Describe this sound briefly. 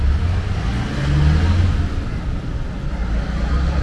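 Road traffic: the low rumble of a motor vehicle's engine.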